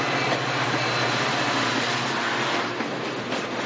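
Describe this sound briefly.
A diesel-hauled Amtrak passenger train passing close below.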